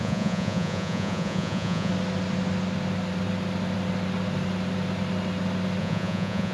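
Steady low hum with a constant hiss over it: background noise of a running machine.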